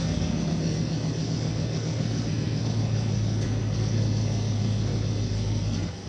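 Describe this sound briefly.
Chevy 350 V8 in an old Chevy truck being started.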